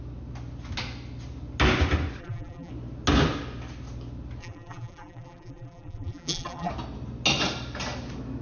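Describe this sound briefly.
Kitchen handling noises at a stove.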